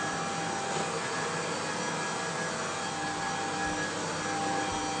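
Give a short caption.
Dyson Cinetic Big Ball Animal cylinder vacuum switching on.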